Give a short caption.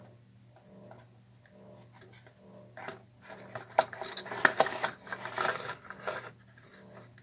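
Plastic paint cups and bottles being handled and set down on a metal wire rack.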